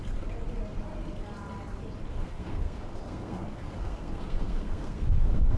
Aosta AO, Italia - Rue Croix de Ville
Enregistrement dans la rue Croix de Ville, Centre de la Ville d'Aoste. Piétons, pas, fontaine, voix, oiseaux. Eté 2013
VDA, Italia, European Union, 17 June, 15:00